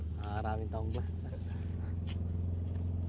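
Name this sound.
engine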